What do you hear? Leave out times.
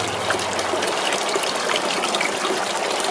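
Water trickling from a culvert pipe into a creek pool, a steady dribble with fine splashing.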